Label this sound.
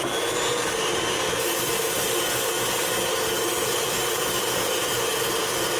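stand mixer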